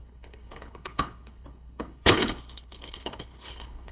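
Sheet-metal shield cover of a radio module being pulled and pried, clicking and rattling against the metal chassis, with a sharp metallic clatter about two seconds in as the shield comes off.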